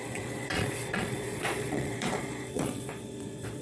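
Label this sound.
plastic bag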